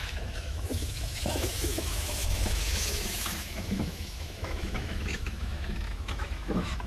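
Wooden rowboat being paddled: water swishing with scattered small knocks and clicks, and a louder hissing rush for a couple of seconds starting about a second in.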